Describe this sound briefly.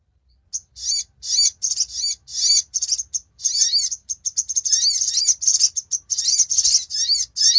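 Olive-backed sunbird calling: rapid, high-pitched chittering twitters repeated in long runs.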